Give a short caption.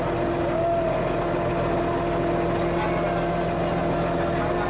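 A passenger boat's engine running with a steady low drone.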